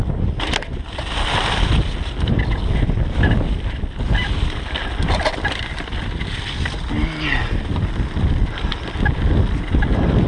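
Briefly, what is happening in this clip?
Mountain bike descending a dirt trail at speed: heavy wind buffeting on the microphone over the rumble of tyres on dirt and dry leaves and the rattle of the bike.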